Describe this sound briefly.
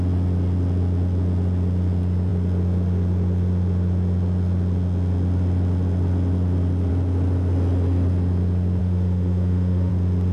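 Steady cabin drone of a Dash 8 Q400's Pratt & Whitney PW150A turboprops and six-blade propellers during the climb: a loud, deep, even hum with a strong low tone.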